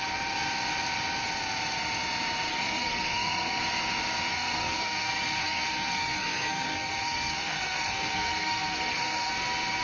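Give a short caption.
Small FPV drone's brushless motors and propellers whining steadily in flight, picked up by the camera mounted on the drone itself.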